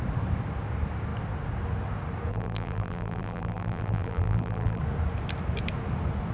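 Steady low outdoor rumble, like distant traffic, with a few brief high chirps or ticks, one midway and a quick cluster near the end.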